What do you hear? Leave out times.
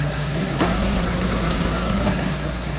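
Wood splitter's engine running steadily.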